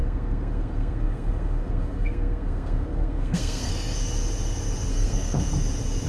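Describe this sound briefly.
Diesel railcar's DMF14HZ engine idling steadily while the car stands still.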